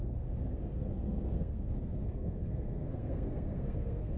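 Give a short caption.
Hang glider in flight: loud, steady airflow rushing over the glider and buffeting the camera's microphone, a dull rumbling hiss heaviest in the low end.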